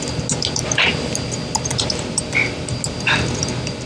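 Computer keyboard being typed on: a quick, irregular run of faint key clicks as a sentence is typed out.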